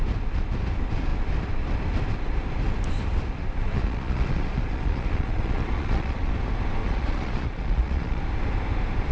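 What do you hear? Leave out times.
Steady wind rush and road noise on the microphone of a Honda Africa Twin 1100 motorcycle being ridden, heavy in the low end and unbroken.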